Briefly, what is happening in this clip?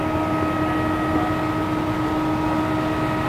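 Steady hum of heavy machinery running.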